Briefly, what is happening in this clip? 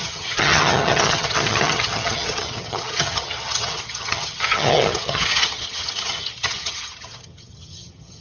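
Crushed gym chalk being squeezed and crumbled between bare hands: dry, crumbly crunching in bursts.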